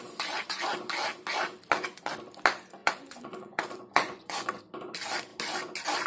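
Steel spatula stirring semolina into simmering vegetables and water in a pan for upma, scraping and knocking against the pan in quick, irregular strokes.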